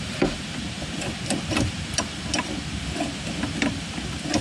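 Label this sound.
pliers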